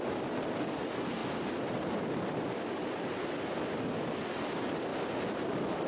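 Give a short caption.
Surf breaking and washing over a shallow reef shore in strong wind.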